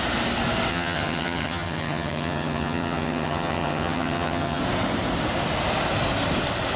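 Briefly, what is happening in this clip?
A procession of fire engines and other emergency vehicles driving past close by: heavy truck engines and tyre noise.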